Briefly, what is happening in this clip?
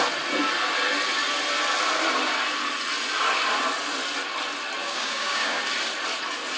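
Kitchen tap turned on, water running steadily into the sink.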